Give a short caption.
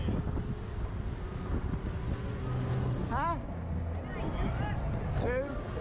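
Wind buffeting the microphone of a helmet camera on a modified 72-volt Razor electric scooter riding at speed, a steady low rumble.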